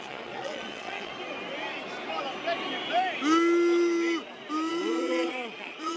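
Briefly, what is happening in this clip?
Football crowd singing a chant.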